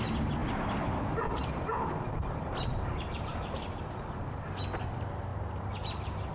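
A dog barks twice in quick succession about one and a half seconds in, while small birds chirp repeatedly.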